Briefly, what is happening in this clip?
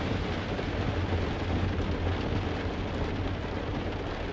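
Steady rain falling on a vehicle's roof, heard from inside the cab, over a low steady hum.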